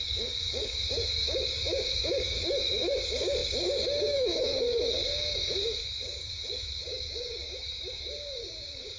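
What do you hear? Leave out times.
Owl hooting.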